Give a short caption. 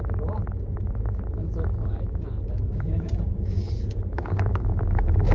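Car cabin road noise from driving on an unpaved dirt road: a steady low rumble with frequent small knocks and rattles from the bumpy surface.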